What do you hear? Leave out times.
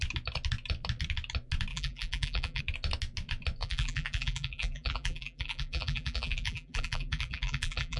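Continuous fast typing on a TG67 mechanical keyboard with stock KineticLabs Husky linear switches and 1.6 mm thick Cherry-profile dye-sub PBT keycaps: a dense, unbroken stream of keystrokes and bottom-outs.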